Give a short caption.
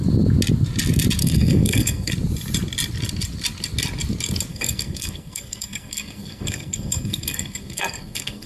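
Large tuxedo cat crunching dry kibble from a plastic plate: a steady run of small sharp crunches and clicks as it chews and noses the pieces around.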